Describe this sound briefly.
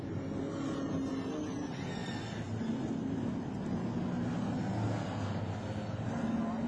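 Stock-car racing cars' engines running hard on a circuit, the pitch rising and falling as they accelerate and lift off.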